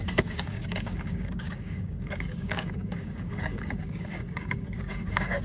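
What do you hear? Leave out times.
Cardboard packaging being handled: an earpiece box's inner tray slid out of its red cardboard sleeve, with light scraping and a few scattered taps and clicks on the desk.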